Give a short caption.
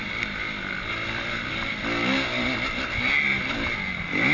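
Suzuki RM-Z250's single-cylinder four-stroke engine heard from the handlebars, revving up and down again and again as the bike is ridden hard around a motocross track.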